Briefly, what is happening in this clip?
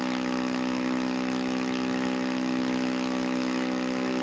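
An engine running steadily at one constant speed, an even droning hum with a clear pitch. Its tone shifts slightly a few times.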